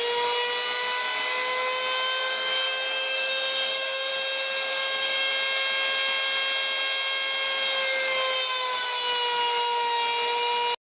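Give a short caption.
Router spindle on a homebuilt CNC router running at high speed while cutting, a loud, steady high whine whose pitch sags and recovers a few times as the cutting load changes.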